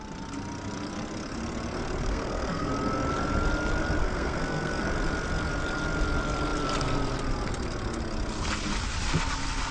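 Lyric Graffiti e-bike's electric motor whining, the pitch rising as the bike speeds up and falling as it slows, over steady wind and tyre noise on the wet path. The hiss turns brighter near the end.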